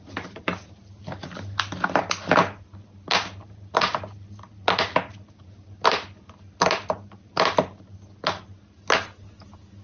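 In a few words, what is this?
pop it toy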